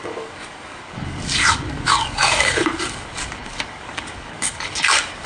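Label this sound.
masking tape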